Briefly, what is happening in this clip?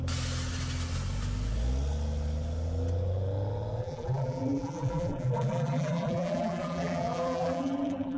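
Several car engines running and revving, their pitch rising and falling as cars pull away.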